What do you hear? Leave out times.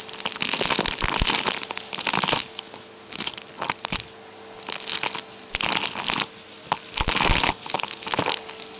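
Vacuum cleaner with a brush attachment sucking up nut shells, beads, buttons and bits of plastic from carpet: rapid crunching and crackling as the debris rattles up the hose, over the steady hum of the motor.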